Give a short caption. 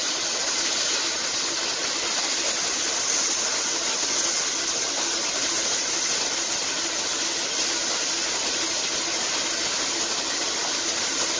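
Steam locomotive releasing steam.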